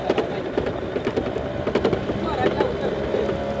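Engine of a slow-moving motor vehicle running steadily, with many scattered rattling clicks over its hum.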